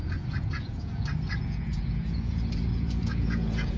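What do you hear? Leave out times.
Ducks quacking, many short calls in quick succession, over a low steady rumble.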